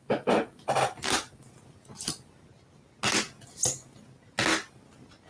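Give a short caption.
Cellophane wrapper of a cello pack of baseball cards crinkling and the cards being handled: scattered short crackles, clicks and taps with brief silent gaps between them.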